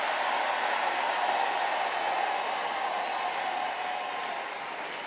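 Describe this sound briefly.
Congregation applauding at the close of a prayer, the clapping slowly dying down.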